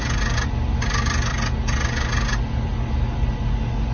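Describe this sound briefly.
Radio Shack TRS-80 Mini Disk 5¼-inch floppy drives running a disk-to-disk backup: a steady motor hum.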